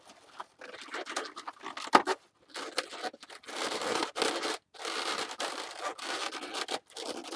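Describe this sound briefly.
Latex twisting balloons rubbing and squeaking against each other in irregular bursts as a small eye balloon is pushed and twisted into the body of a balloon fish.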